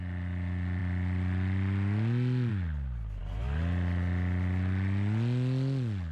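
An engine running, revved up twice: each time its pitch climbs, holds briefly and drops back. It fades in at the start and fades out near the end.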